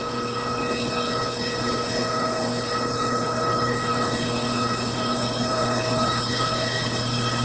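Steady mechanical drone and whine from a parked airliner and its ground equipment on an airport apron, holding several constant tones without change.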